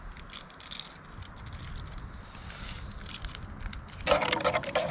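Spoon stirring in a metal mess tin: from about two-thirds of the way in, repeated scraping strokes that make the tin ring. Before that, only faint scattered clicks and rustles.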